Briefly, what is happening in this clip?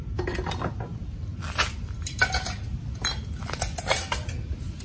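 Homemade rock crusher being opened and tipped to empty crushed ore into a metal pan: irregular metallic clinks and knocks.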